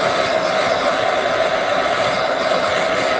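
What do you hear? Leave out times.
Handheld hot-air heat tool running steadily, a fan whir with one steady hum, blowing on freshly painted wood to dry the paint.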